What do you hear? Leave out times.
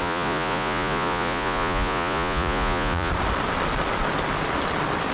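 Heavy rain falling steadily on roofs and ground and dripping from the eaves.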